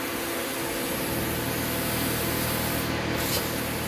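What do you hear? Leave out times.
CNC plasma cutting table running.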